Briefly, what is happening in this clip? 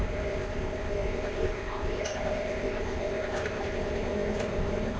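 A fire truck's engine running steadily at constant speed, a low drone that holds one pitch and grows slightly louder.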